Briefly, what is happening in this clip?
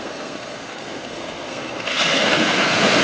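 Wind and surf on a beach.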